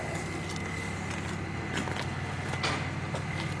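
An engine idling steadily, a low even hum, with a few light ticks over it.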